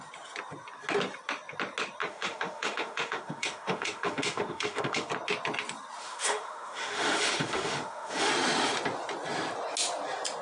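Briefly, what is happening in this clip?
Steel and friction clutch plates from a 6R80 six-speed automatic transmission's clutch pack clinking against each other and the metal drum as they are pried loose and lifted out by hand. Fast runs of light metallic clicks alternate with several louder clatters.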